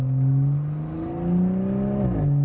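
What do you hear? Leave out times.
BMW M340i's turbocharged 3.0-litre inline-six running through a straight-piped catback with the muffler and exhaust valve removed, heard loud inside the cabin while driving.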